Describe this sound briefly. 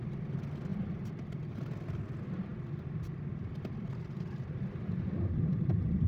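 Low steady rumble, with faint scattered clicks from a small screwdriver backing out the screws of a laptop's 2.5-inch drive bay bracket.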